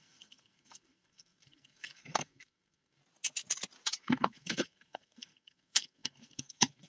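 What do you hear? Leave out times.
Irregular small plastic clicks, taps and rattles as a dimmer controller board and its wires are handled and fitted into a plastic hot-air-gun housing.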